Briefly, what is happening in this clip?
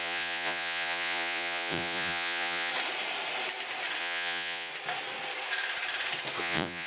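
Two 1970s Tomy Karate Robot toys running, their small motors and plastic gear trains making a dense, steady rattling whir, with a few sharp plastic knocks as they clash.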